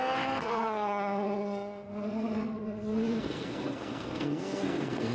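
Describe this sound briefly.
Rally cars at full throttle on gravel, engines revving up and falling back through gear changes as they pass.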